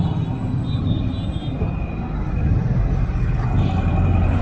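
Street traffic: motorcycle engines and other vehicles running past close by, a continuous rumble that swells slightly as vehicles come near.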